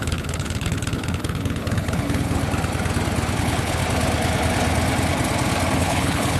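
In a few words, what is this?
motorcycle engine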